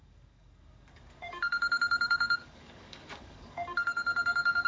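Mobile phone ringtone signalling an incoming call: two rings about a second long, each a quick rising run of notes into a fast pulsing trill.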